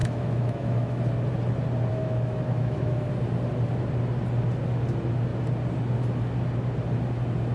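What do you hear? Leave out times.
Kyushu Shinkansen train heard from inside the passenger car, running with a steady low hum and rumble as it slows into a station.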